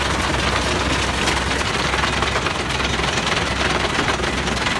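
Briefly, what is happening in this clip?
Screencore Trident 124 heavy-duty scalper screen running under load: a steady engine hum beneath the hiss and rattle of soil clods and stones tumbling over the vibrating screen deck, with a few sharp knocks of stones striking the steel.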